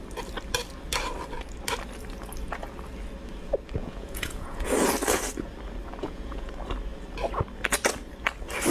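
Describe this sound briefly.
Close-miked eating: a person chewing soft braised eggs and sauced noodles, with many small wet mouth clicks and, several times, a louder slurp of noodles.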